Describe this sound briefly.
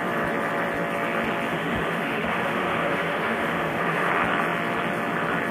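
Paramotor trike's engine running steadily in cruising flight, an even drone with a few steady tones, muffled and thin as picked up through a Bluetooth headset microphone.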